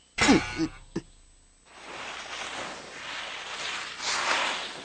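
A short burst with a falling pitch about half a second in, then a hissing whoosh that swells and fades several times: a toy racing car skidding across an ice rink.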